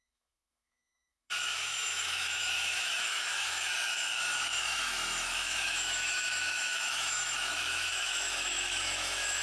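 Harbor Freight electric car polisher with a six-inch finishing pad, running steadily as it buffs wax on a car's paint: a constant whine with several steady high tones. It starts abruptly about one and a half seconds in.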